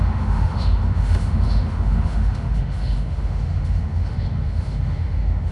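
Birds chirping now and then, several short high chirps about a second apart, over a steady low rumble.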